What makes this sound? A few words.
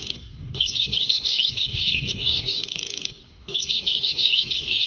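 bird recording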